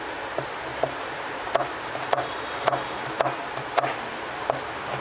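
A knife chopping a red onion on a plastic cutting board: sharp, even strikes about twice a second over a steady background hiss.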